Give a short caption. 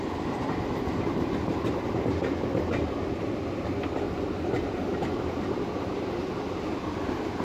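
Railway passenger carriage running along jointed track: a steady rumble with wheels clicking irregularly over the rail joints.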